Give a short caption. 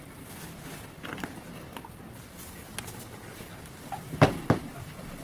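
Walnuts clattering sharply on a metal tray as a dog grabs one with its teeth, two or three hard clicks in quick succession. Faint ticks of its claws on a tiled floor follow.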